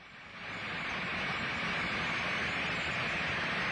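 Tank running over rough ground: a loud, steady engine-and-track noise that builds over the first second and then holds.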